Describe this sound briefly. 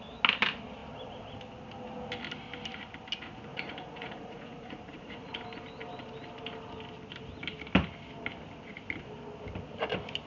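Small metallic clicks and taps as a bolt and washer are handled and fitted into the bottom of a motorcycle's aluminium fork leg, with a few sharper knocks.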